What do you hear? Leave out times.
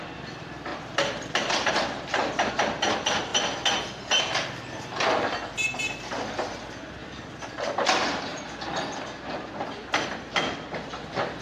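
Hydraulic excavator demolishing a concrete building front: repeated irregular crashes and clatter of breaking concrete and debris as the bucket tears at the wall, over the excavator's engine running.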